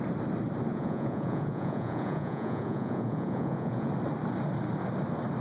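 Small fishing boat under way at sea: a steady, loud rush of its motor running and water spraying off the hull, with wind buffeting the microphone.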